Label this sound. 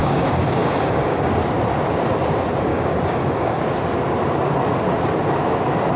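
subway train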